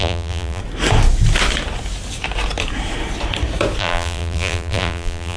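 Manara tarot cards being picked up off a wooden tabletop and handled: a series of short slaps, slides and clicks of card stock, the sharpest about a second in and again around four seconds.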